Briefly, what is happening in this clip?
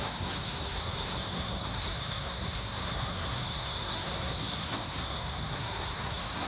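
Wind buffeting a phone's microphone, a steady low rumble.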